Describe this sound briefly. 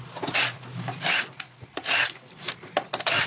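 A string of short, irregular scraping and rubbing bursts as screws are backed out of a wooden speaker cabinet's back panel with a cordless drill-driver and the panel is handled.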